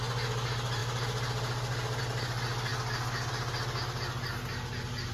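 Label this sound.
machine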